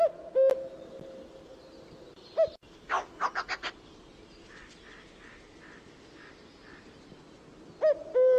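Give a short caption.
Recorded bird call played back.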